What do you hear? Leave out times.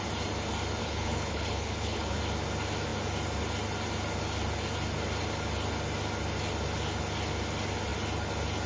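Steady electrical hum with hiss from a high-voltage flyback transformer driven by an NE555/MOSFET circuit, powering a gas discharge in a neon-argon tube.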